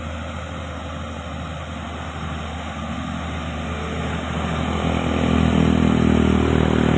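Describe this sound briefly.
Diesel engine of a FAW heavy tractor unit pulling a laden semi-trailer, driving slowly past.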